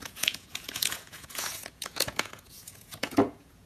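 Crinkling and tearing of a baseball card pack's wrapper as it is handled, a run of irregular crackles with a louder one a little after three seconds in.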